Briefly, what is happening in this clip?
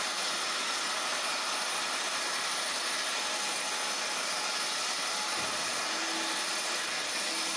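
The four General Electric F138 turbofan engines of a Lockheed C-5M Super Galaxy running at a steady, unchanging power: a loud, even rush with a high whine.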